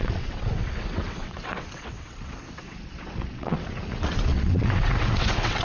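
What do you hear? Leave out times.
Wind buffeting a moving camera's microphone, a heavy low rumble with scattered sharp knocks and rattles.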